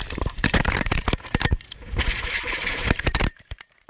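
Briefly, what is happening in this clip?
Loud, chaotic crashing and clattering of a helicopter coming down through trees and hitting the ground, recorded on a phone inside the cabin.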